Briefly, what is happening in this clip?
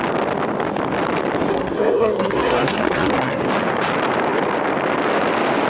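Wind rushing over the phone's microphone on a moving motorcycle, a loud steady rush with the bike's road noise underneath.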